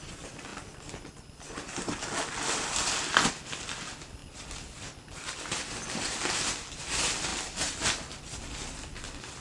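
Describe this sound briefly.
A nylon camera backpack being unzipped and handled: zipper pulls and rustling fabric in irregular stretches.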